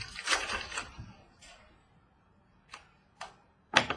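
Football trading cards being flicked through and handled: a rustling flurry of card clicks for about the first second, then three sharp taps, the last and loudest near the end.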